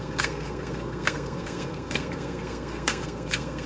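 A deck of cards being shuffled by hand: a few short, soft card clicks spaced about a second apart.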